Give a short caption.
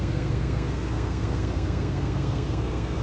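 Warship's engines and machinery running with a steady low drone, heard on deck while the ship is under way.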